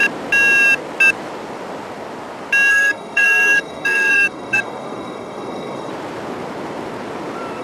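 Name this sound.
variometer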